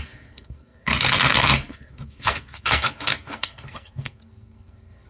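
Tarot cards being handled: a sharp tap, a brief rush of cards being shuffled about a second in, then a few light taps and clicks before it goes quiet.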